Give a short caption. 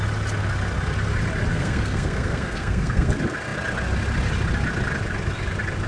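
Safari vehicle's engine idling steadily.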